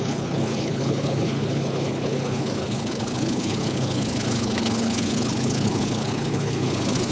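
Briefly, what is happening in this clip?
Cub Cadet XT1-LT46 lawn tractor's 20 hp Kohler Courage single-cylinder engine running steadily while driving a three-stage snowblower attachment that throws snow.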